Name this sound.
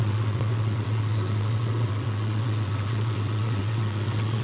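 crane engine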